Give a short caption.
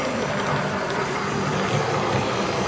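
OO gauge model diesel shunter running along the layout's track with a flat wagon: a steady motor whirr.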